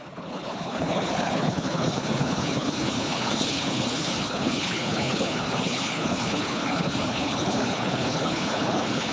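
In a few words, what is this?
freight train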